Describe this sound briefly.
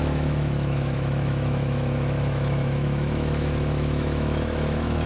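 Polaris 570's single-cylinder engine running under throttle on the trail. The engine note dips and picks up again a few times.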